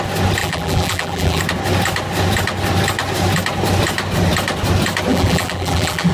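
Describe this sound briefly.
Refrigerator-condenser wire welding machine, a multi-electrode spot welder, working through its welding cycle.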